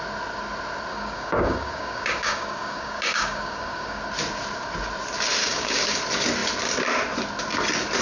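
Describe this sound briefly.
Kitchen handling sounds: a knife knocked down onto a wooden cutting board, a few light clicks.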